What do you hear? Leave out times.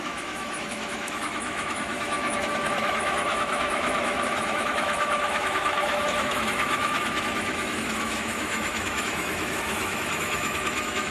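Two-colour POF heat-shrink film printing machine running.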